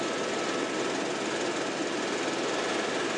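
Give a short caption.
Helicopter cabin noise in flight: the steady drone of engine and rotor, with a constant high whine.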